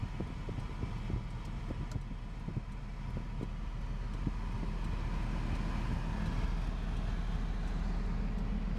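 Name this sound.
truck engine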